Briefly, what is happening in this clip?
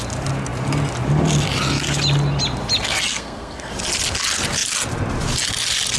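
Steel trowel scraping and spreading wet cement across the brick chimney top around a clay flue tile, in a string of uneven scraping strokes with short pauses between them.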